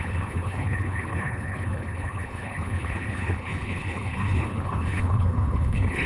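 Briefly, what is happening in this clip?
Steady wind rushing over a GoPro HD2 camera in paraglider flight.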